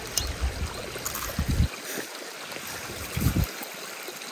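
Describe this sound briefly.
A stream running softly and steadily. A few light clicks of metal tongs against dishes and a couple of dull low thumps sit over it as food is served.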